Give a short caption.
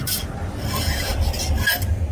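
Flat file being pushed by hand across the cutters of a chainsaw chain to square-file them.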